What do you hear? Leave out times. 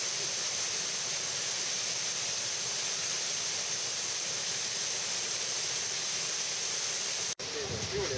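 Waterfall: a steady rush of falling water.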